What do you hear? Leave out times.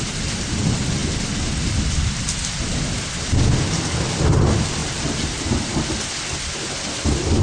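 Thunderstorm: steady rain with rolling thunder.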